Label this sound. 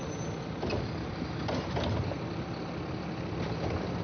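garbage truck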